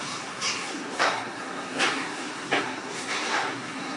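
Jacket rustling and short knocks against a wooden chair, about six in four seconds, as a fleece jacket is taken off and hung on the chair back.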